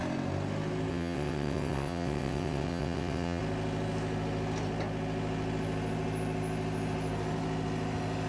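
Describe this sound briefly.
Gehl compact track loader's diesel engine running.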